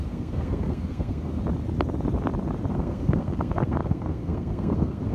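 Wind rumbling and buffeting against the microphone of a moving vehicle, over steady engine and road noise, with frequent short crackles.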